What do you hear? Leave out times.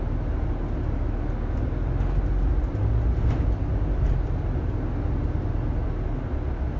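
Double-decker bus heard from its upper deck while driving.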